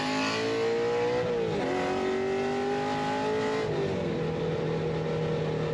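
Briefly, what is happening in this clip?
Ford Falcon GT's 5.4 L DOHC V8, heard from inside the cabin, pulling hard from a rolling start with its pitch climbing.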